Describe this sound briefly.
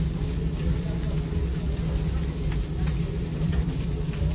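Busy grill-stall ambience: a steady low hum and noise with faint background chatter and scattered light clicks and taps of utensils at the grill.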